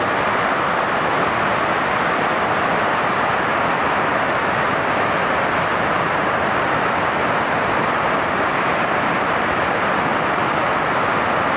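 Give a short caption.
RD-0124MS four-chamber kerosene–liquid-oxygen rocket engine in a hot-fire test.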